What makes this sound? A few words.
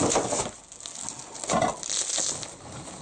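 brick rubble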